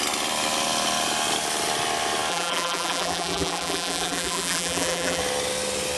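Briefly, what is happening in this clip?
Chainsaw cutting through a log.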